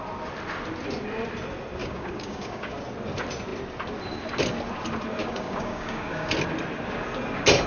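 Wire rack of a built-in dishwasher being handled and adjusted: scattered light clicks and rattles of metal and plastic, with a louder clatter of several knocks about seven and a half seconds in, over a low murmur of background voices.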